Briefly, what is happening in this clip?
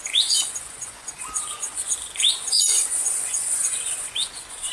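Small birds chirping with short calls scattered throughout, over a high, fast trill that comes and goes.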